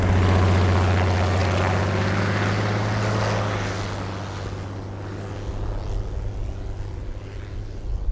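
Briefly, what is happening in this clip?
Ski-equipped propeller plane taking off from the snow.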